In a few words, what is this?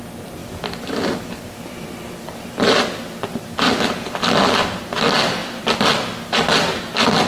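canvas scraping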